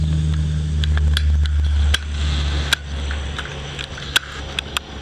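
Bombardier Dash 8 Q300's twin Pratt & Whitney PW123 turboprops at takeoff power: a low, steady propeller drone that drops suddenly about two seconds in and fades as the aircraft lifts off and climbs away. Sharp clicks crackle over it throughout.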